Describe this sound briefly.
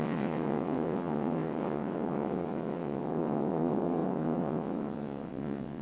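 Napalm bursting into fire over a target: a loud, dense rushing noise of the flames that holds steady.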